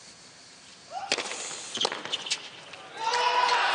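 Several sharp tennis ball hits over about a second and a half, followed from about three seconds in by a tennis crowd cheering and applauding as match point is won.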